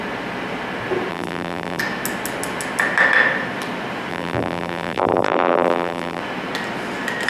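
Small metal parts of an air rifle's trigger unit and action clicking and clinking as they are fitted together by hand, with a run of light ticks and a louder knock and rattle of metal about five and a half seconds in.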